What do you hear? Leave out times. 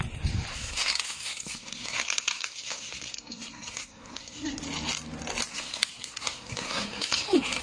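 Plastic parcel wrapping crinkling and rustling as it is handled and cut open with scissors.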